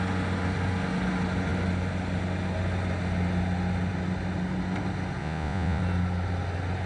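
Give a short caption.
Kubota DC-70 combine harvester running.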